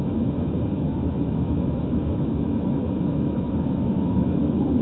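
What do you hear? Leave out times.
Steady road and engine noise of a car driving at highway speed, heard from inside the car through a dashcam.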